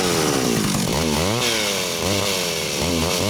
heiligenhaus - am steinbruch - motorsäge
mittags im frühjahr 07, zerteilen von baumscheiben
soundmap nrw: social ambiences/ listen to the people - in & outdoor nearfield recordings